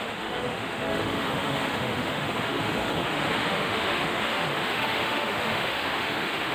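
Pressure cooker whistle venting steam: a loud, steady hiss of escaping steam, the sign that the cooker has come up to pressure.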